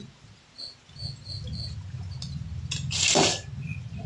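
A hand scooping thick, wet chili masala paste from a steel bowl and smearing it onto a whole Indian mackerel, with one brief, louder wet smear a little after three seconds in. Four faint, short high chirps sound in the second second.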